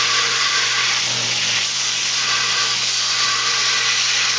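Belt grinder running at a steady speed: an even whir of the abrasive belt and motor over a low hum.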